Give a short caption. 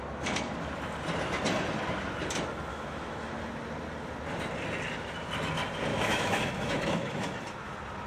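Scania V8 tipper truck running as it drives across a gravel yard, with tyre and gravel noise.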